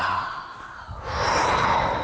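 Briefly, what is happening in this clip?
A woman breathing hard close to the microphone as she works through squats.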